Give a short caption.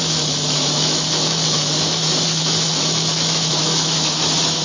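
Turismo Carretera Dodge race car engine running loudly on a chassis dyno.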